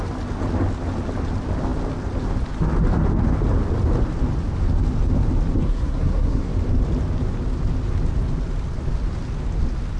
Luttons, UK - thunderstorm adjacent ...
thunderstorm adjacent ... xlr sass to zoom h5 ... background noise ... traffic ...